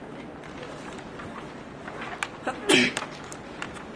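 Steady room noise in a lecture class. A few small clicks come about two seconds in, then one short, loud vocal burst from a person about three seconds in.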